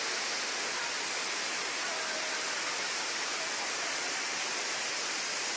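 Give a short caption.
Large waterfall cascading over rock: a loud, steady, unbroken rush of water.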